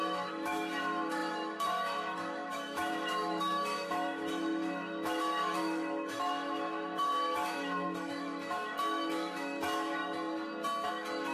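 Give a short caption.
Full peal of church bells swinging and ringing together, heard close up inside the belfry: the four bells of St. Jakobus, an old large weather bell and three smaller Grassmayr bells.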